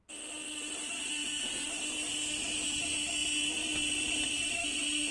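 A 12 V five-pin automotive relay, wired with a capacitor as a self-interrupting flasher circuit, starts buzzing about half a second in and keeps a steady, even buzz. Its chattering contacts are switching an ignition coil's primary on and off, firing the spark plug the coil is connected to.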